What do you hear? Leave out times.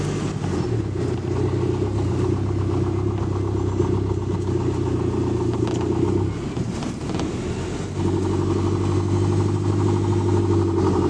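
Bus engine and drivetrain heard from inside the passenger saloon while the bus is under way, the engine note stepping up and down several times as it speeds up and changes gear.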